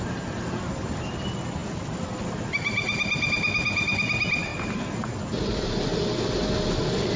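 Rural outdoor ambience with a steady high-pitched insect drone. About three seconds in, a bird gives a fast trill of about two seconds. Past the middle, a low hum and hiss rise in the background.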